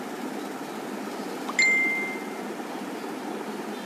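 A single short ding about two seconds in, one clear tone ringing out and fading in under a second, over a steady background hum of room noise.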